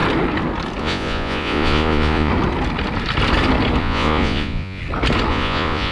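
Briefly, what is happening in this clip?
Downhill mountain bike rolling over a dirt trail.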